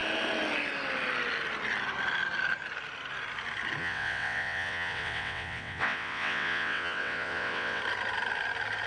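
1961 Craftsman 6.5-inch electric circular saw, its brushed motor running with no load: a steady whine with a light rattle, sounding healthy and fairly quiet. The sound drops slightly about two and a half seconds in, then comes back up after a click about five and a half seconds in.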